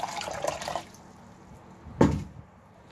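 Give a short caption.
A small hand brush scrubbing the rotted wooden handle of an old masonry trowel.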